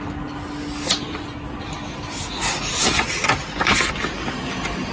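Pages of a large hardcover book being turned by hand: quiet paper rustling and rubbing, with a short tap about a second in and a louder one near four seconds.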